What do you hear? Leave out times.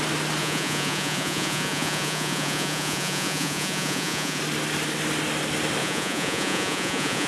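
PET bottle crushing and washing line running: steady loud machine noise mixed with rushing water.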